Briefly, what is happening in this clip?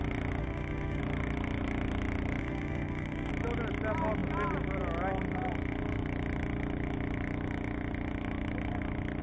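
Pulling garden tractor's engine running loud and steady at one speed, without revving.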